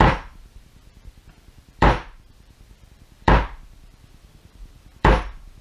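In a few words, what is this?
mallet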